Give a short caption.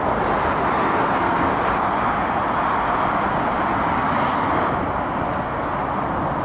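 Steady road traffic noise from lorries and cars passing on a motorway: mostly tyre noise with engine sound underneath.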